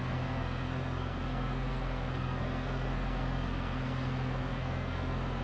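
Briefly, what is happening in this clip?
Asphalt paver's diesel engine running steadily close by, a constant hum over a low rumble.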